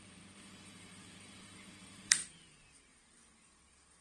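A K40 laser cutter running with a steady electrical hum, then one sharp switch click about two seconds in as the machine is powered off. After the click the hum dies away and a faint falling whine trails off as its fans spin down.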